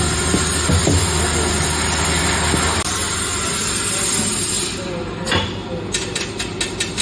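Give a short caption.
Twin-spindle bolt cross-drilling machine running, its drills cutting cross holes through steel bolt heads.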